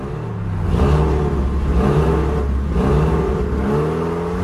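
Car engine revving up and down about four times over a steady low idle.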